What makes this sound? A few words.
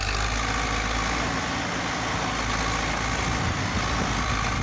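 backhoe loader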